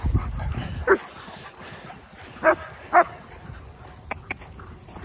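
A dog barking: three short barks, one about half a second in and two close together a little later.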